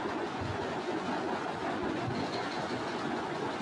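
Steady background hiss of room noise under a pause in speech, with a few faint soft thumps.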